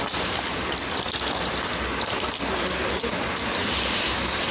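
Soaked chickpeas being tipped by hand into a steaming pot of simmering calf's feet: faint splashes and a few light ticks over a low, even liquid hiss.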